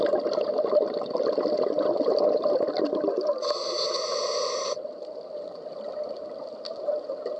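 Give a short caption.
Scuba diver breathing through a regulator underwater.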